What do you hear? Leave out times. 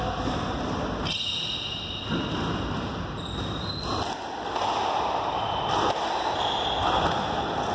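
Squash rally: the ball struck repeatedly by rackets and smacking off the court walls, with short high squeaks of players' shoes on the court floor.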